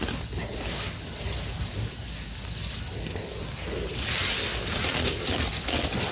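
A hand sickle slashing through tall grass, starting about three and a half seconds in and then in several quick swishing strokes about half a second apart.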